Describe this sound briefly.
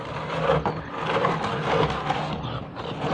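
Saint Bernard puppy rooting about inside a plastic tub on concrete.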